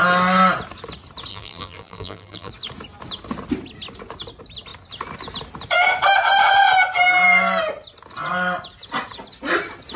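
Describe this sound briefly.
Newly hatched Pekin ducklings peeping constantly in quick, high, falling chirps.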